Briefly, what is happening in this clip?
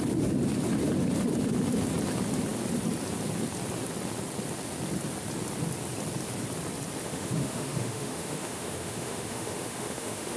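Heavy rain falling steadily through a thunderstorm, with three rolls of thunder.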